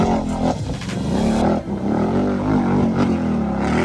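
ATV engine revving up and down again and again while its tyres spin in deep mud, the quad stuck fast in a mud pit.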